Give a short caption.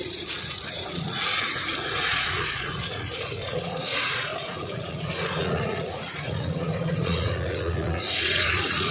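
Thin egg-and-milk batter sizzling on a hot, oiled nonstick tawa.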